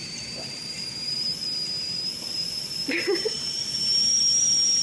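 Stainless-steel stovetop kettle whistling at the boil: one high, steady whistle over a hiss of steam, creeping slightly up in pitch. A brief clatter comes about three seconds in and a sharp click near the end.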